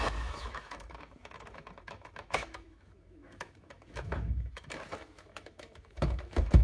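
Plastic snap clips of a Dell monitor's back cover clicking as the case is pried open, with scattered knocks from handling the monitor. A low rumble of handling comes in near the end.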